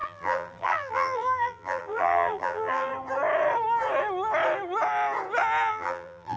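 Husky 'talking': a run of drawn-out, wavering howls that bend up and down in pitch, in several phrases, fading out about five and a half seconds in.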